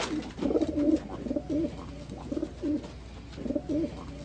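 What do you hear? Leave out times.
Pigeon cooing: a series of low, warbling coos, about five phrases.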